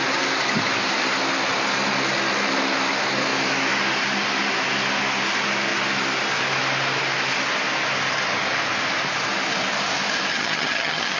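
Steady hum of a small electric motor running in a semi-automatic aluminum-cap vial crimping machine, even throughout with no crimping strokes.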